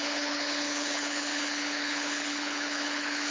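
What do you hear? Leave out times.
Active 2.0 electric pressure washer running, with the hiss of a foam cannon spraying.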